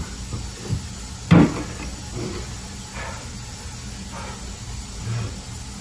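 A plastic water bottle set down on the coffee table: one sharp knock about one and a half seconds in, over a steady background hiss.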